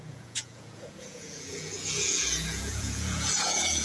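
A car driving past on the street, its engine rumble and tyre hiss growing louder over about three seconds and peaking near the end. A short click about half a second in.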